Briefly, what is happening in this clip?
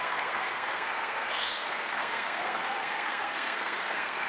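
A large audience applauding.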